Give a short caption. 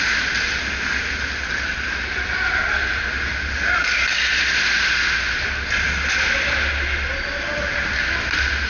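Ice hockey play in a rink: skates scraping and hissing on the ice in swells, with sharp clacks of stick and puck.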